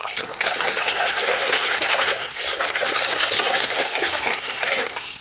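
A hand sloshing and scrubbing a toy excavator in a basin of muddy water, the water splashing continuously before easing off near the end.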